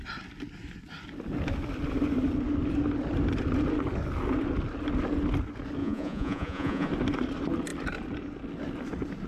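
Lapierre Zesty full-suspension mountain bike speeding down a dirt trail: tyres rolling and rumbling over the ground, wind on the microphone and occasional rattling clicks from the bike. It gets louder about one and a half seconds in, where a steady buzz sets in and holds through most of the run.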